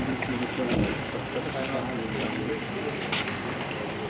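Several men's voices talking and greeting each other in a low murmur, with two dull thumps, one at the start and one about a second in.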